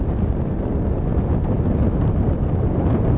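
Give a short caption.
Twin-hull ski boat under way.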